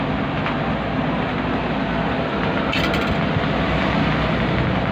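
Steady background of street traffic and shop noise, with one sharp metallic click about three seconds in and a few faint ticks as the bench power supply and its wiring are handled.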